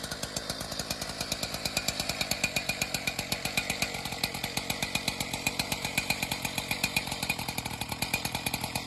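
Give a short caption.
Stihl TS 800 two-stroke cut-off saw running at high revs with a 400 mm diamond wheel, wet-cutting a concrete pillar.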